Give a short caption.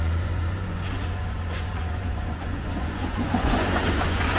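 Hyundai tracked excavator's diesel engine running steadily as it pulls down a concrete building.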